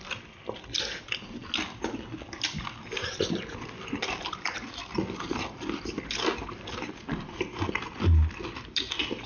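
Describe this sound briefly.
Close-miked eating of tteokbokki and fried chicken: wet chewing, smacking and slurping of sauced rice cakes, with frequent short clicks of chopsticks against plates.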